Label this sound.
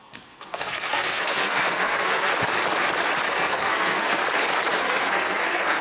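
applause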